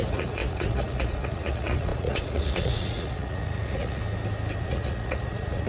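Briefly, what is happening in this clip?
Thin metal pick chipping and prying laser-loosened back glass off an iPhone 11: irregular sharp ticks and scrapes of metal on glass, with small glass pieces cracking and clinking as they come away.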